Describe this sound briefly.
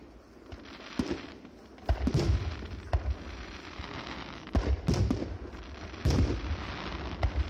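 Many fireworks going off in quick succession.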